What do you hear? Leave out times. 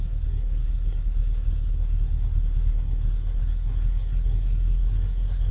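Cessna 172's piston engine and propeller running steadily at low power while taxiing, heard from inside the cabin as an even, low drone.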